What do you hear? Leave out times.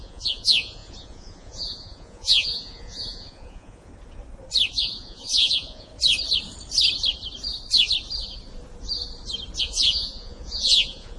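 House sparrow chirping: short, sharp chirps repeated rapidly in long runs, broken by brief pauses.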